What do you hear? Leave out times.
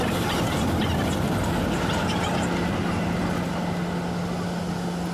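Shonan Monorail suspended monorail car running, heard from inside the car: an even rumble of running noise over a constant low drone.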